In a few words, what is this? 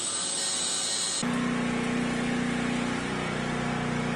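power tool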